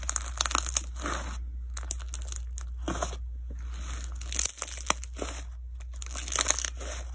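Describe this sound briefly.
Clear jiggly slime being kneaded, pressed and squeezed by hand, giving an irregular run of short wet clicks and crackles as it is pulled apart and squashed. A steady low hum runs underneath.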